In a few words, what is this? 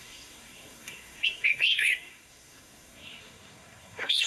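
bulbul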